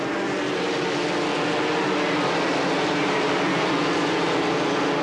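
A pack of Formula 3 race cars running together, their two-litre four-cylinder engines blending into a steady drone of several held tones that slowly grows louder.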